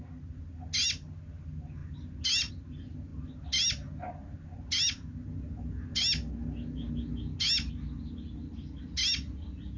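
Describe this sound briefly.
Male Van Hasselt's sunbird (kolibri ninja) giving its basic call.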